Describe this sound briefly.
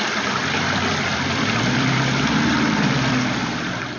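Steady rush of creek water.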